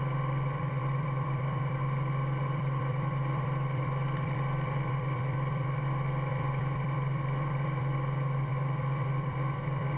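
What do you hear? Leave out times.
Helicopter engine and rotors running steadily at flight power through takeoff and climb-out, a constant loud hum with a steady higher whine.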